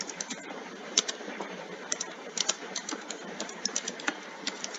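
Computer keyboard typing: a run of faint, irregular key clicks as a line of text is typed.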